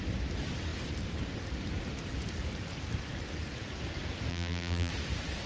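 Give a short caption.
Heavy, steady downpour of a thunderstorm, with a constant low rumble underneath.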